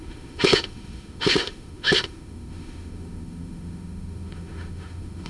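Airsoft rifle firing three single shots, each a sharp crack, a second or less apart, in the first couple of seconds; after that only faint low background noise.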